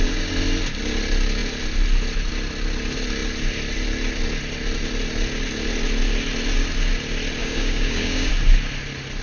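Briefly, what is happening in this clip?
KTM enduro dirt bike engine under way.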